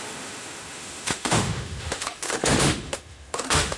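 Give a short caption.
A flight of fireworks aerial shells fired in quick succession from mortar tubes.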